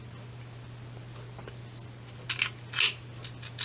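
A few short, sharp metallic clicks and clinks of a mortice deadlock and its metal parts being handled on a desk, loudest about three seconds in. Before them there is only a low steady hum.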